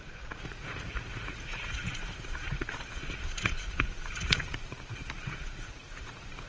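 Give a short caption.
Downhill mountain bike ridden fast over a rough dirt trail: a continuous rumble and clatter of tyres and bike on the ground, broken by several sharp knocks from hits on the trail.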